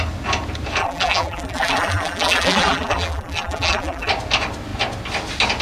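Irregular clicks, knocks and scrapes of a metal threaded part being turned by a gloved hand into a pad-mount transformer's bushing, with a louder scrape nearly three seconds in. A low steady hum runs underneath.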